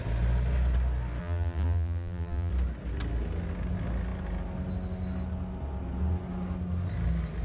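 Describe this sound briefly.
Off-road vehicle's engine heard from inside the cab, running under load and revving up and down as the vehicle works through deep mud and water.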